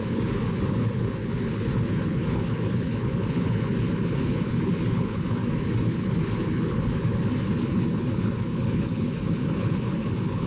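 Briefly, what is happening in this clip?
CNC laser cutter running as it cuts a polyurethane foam insert.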